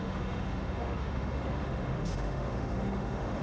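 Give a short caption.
Detroit Diesel Series 60 14-litre inline-six turbo diesel of a Sterling AT9500 semi truck running steadily, with short hisses of air from the air brakes.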